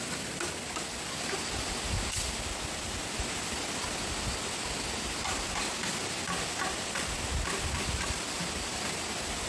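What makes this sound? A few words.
tool strikes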